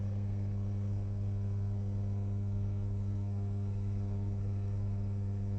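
Steady electrical mains hum with a faint hiss, unchanging throughout: the background noise of the tape transfer of silent archival film, with no sound of the scene itself.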